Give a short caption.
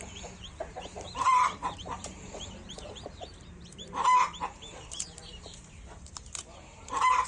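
Chickens clucking and calling.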